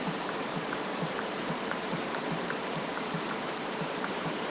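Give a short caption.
Computer keyboard keys tapped one at a time.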